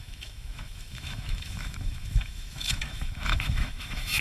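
Clatter and knocks of fishing rods and tackle being loaded into a car boot, with a sharp click at the very start and two more sharp clicks near the end.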